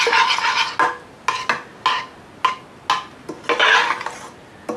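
Metal spoon stirring thick pumpkin cream soup in a stainless steel pot, scraping the bottom and sides with sharp clinks against the rim about every half second.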